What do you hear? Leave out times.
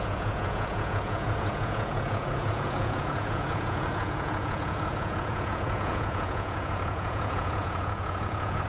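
1982 Mack R-Series truck's diesel engine running, heard from inside the cab as a heavy, steady low rumble.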